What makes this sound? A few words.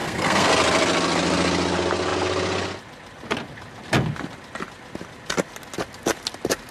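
car engine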